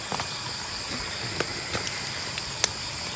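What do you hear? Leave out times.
A steady chorus of night insects, a continuous high-pitched buzz and trill.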